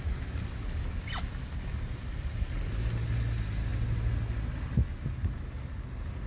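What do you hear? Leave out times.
Car rolling slowly on a wet road, heard from inside the cabin as a steady low rumble.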